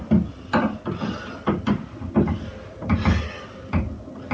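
Irregular knocks and clunks of stabilizer hardware being handled and fitted on a kayak, about a dozen over a few seconds, with light rustling between them.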